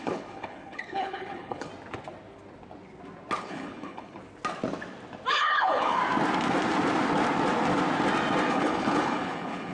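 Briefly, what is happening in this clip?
Badminton rally: about eight sharp racket strikes on the shuttlecock at uneven gaps, with shoe squeaks on the court.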